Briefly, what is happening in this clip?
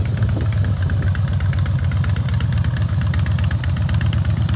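2008 Harley-Davidson FXSTB Night Train's air-cooled Twin Cam 96B V-twin idling steadily.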